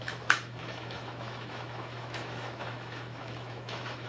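Small adhesive gems being lifted from their sheet with a pick-up tool and pressed onto card: one sharp click about half a second in and a fainter tick a little after two seconds, over a steady low hum.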